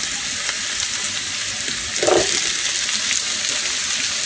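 Diced onions sizzling in oil in a frying pan, a steady hiss, as chopped bell peppers are added. A brief louder sound comes about two seconds in.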